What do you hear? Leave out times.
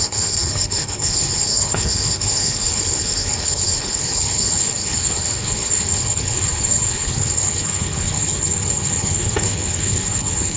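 Steady high-pitched chorus of night insects.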